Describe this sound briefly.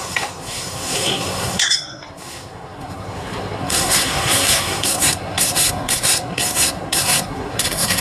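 Steel wire brush scrubbing slag off fresh stick-weld beads on a steel plate, in rapid scraping strokes over a steady hum.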